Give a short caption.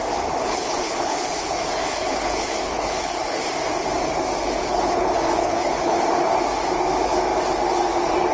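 Cabin noise of an SMRT C151B metro train running through an underground tunnel.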